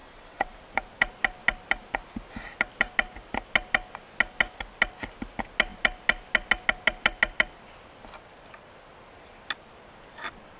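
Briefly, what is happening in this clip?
Kitchen knife chopping garlic on a wooden cutting board.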